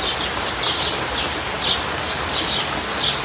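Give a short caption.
Steady rain falling.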